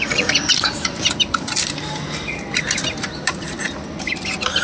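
Pigeons moving and pecking in a wire-mesh cage: faint scattered clicks and rustles, with a few short, faint bird chirps.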